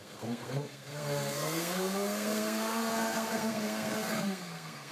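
Off-road buggy's engine revving hard as it ploughs through a deep mud hole: the revs climb over about a second, hold high for a couple of seconds, then drop back near the end.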